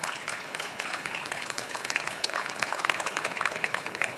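A small audience applauding: faint, dense hand clapping.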